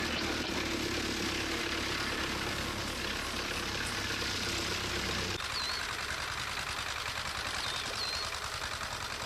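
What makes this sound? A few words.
water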